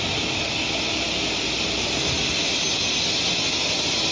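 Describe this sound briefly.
Steady industrial noise of woodworking shop machinery running.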